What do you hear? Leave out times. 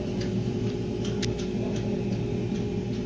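A steady machine hum in a room, holding several fixed low pitches, with scattered light clicks and taps over it.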